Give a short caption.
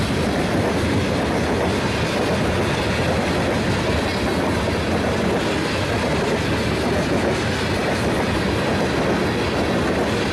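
Freight train tank cars rolling steadily past on the rails at close range, their wheels clacking over the track.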